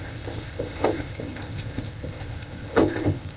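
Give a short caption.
Wooden spatula stirring and scraping a thick paste of ground spices, garlic and sesame as it fries lightly sizzling in a black pot.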